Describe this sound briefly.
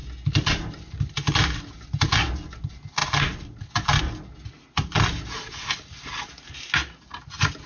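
Kitchen knife slicing and chopping an onion on a wooden cutting board, each stroke ending in a knock of the blade on the board.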